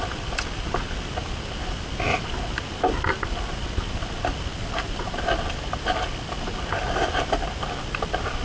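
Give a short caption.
Underwater ambience beneath lake ice.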